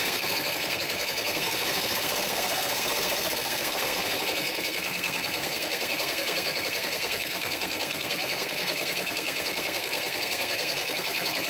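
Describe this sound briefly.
Baby Lock Enterprise ten-needle embroidery machine stitching a design.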